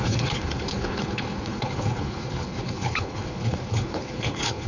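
Light, irregular clicks and taps of hard plastic parts of a Fanstoys Sever transforming figure being handled and pressed together as a leg section is fitted back onto the body.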